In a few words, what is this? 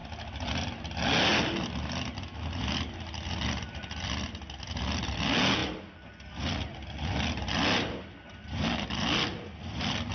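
drag engine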